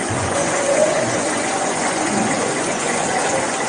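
Chicken kofta curry simmering in a non-stick pan on a low gas flame: a steady, even hiss.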